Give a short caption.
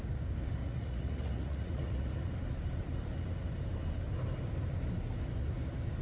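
A steady low rumble with no distinct events, its loudness wavering slightly.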